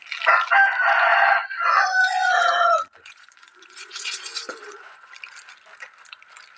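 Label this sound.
rooster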